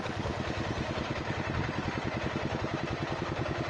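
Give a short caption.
Engine of a cart-mounted circular-saw rig running steadily while the blade rips a slab of kapok wood into boards.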